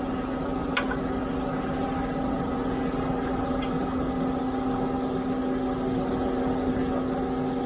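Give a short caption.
Diesel engines of a concrete pump truck and ready-mix truck running with a steady hum.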